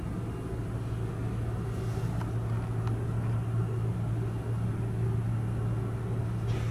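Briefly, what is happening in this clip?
Steady low hum inside a stationary Seibu 001 series Laview express car.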